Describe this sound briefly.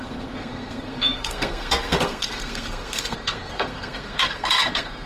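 Asari clam shells clinking and clattering against a metal saucepan and a bowl as the sake-steamed clams are tipped out.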